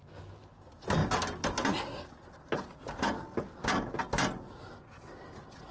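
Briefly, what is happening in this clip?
Air filter canister being pushed and worked by hand onto the turbo intake pipe, giving irregular knocks and scrapes of the housing against the rubber pipe and nearby parts.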